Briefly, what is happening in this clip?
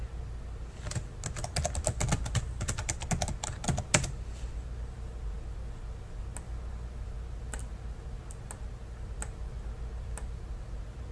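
Typing on a computer keyboard.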